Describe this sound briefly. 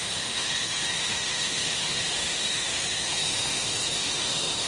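Top-loading washing machine filling: water spraying into the tub over clothes and suds, a steady hiss with a thin high whistle running through it.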